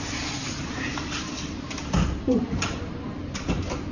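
A balcony door's handle and latch being worked: a few sharp clicks and knocks, the loudest about two seconds in, over a steady low hum.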